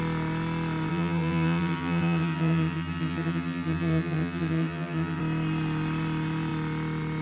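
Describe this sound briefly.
Mitsubishi TL26 26cc two-stroke brush cutter engine running at high revs.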